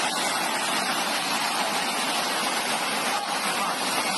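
Fast-flowing floodwater rushing through a street: a steady, unbroken rush of water.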